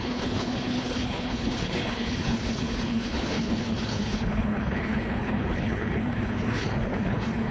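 Freight train running, heard from aboard a moving freight car: a loud, steady rumble of wheels on rail with a steady low hum. The hiss above it thins out about four seconds in.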